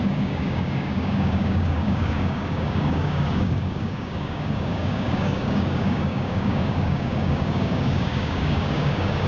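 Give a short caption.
Budavári Sikló funicular car running down its track, heard from on board: a steady, unbroken low rumble with a hiss over it.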